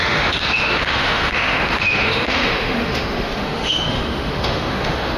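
Scattered, irregular clicks of table tennis balls bouncing and being struck, ringing in a large sports hall, with a few short high squeaks.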